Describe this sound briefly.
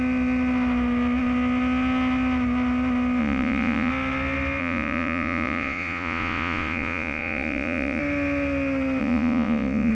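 Sport motorcycle engine at high revs, heard from on board at track speed, with wind rush.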